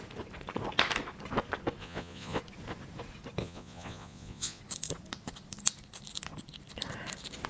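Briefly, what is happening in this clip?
Eating whole red prawns by hand: shells cracking and tearing, wet sucking at the prawn heads, and chewing.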